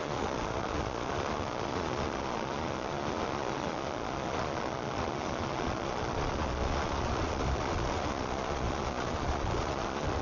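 Fast, silt-laden mountain river rushing over rapids, a steady even roar, with gusts of wind buffeting the microphone in the later seconds.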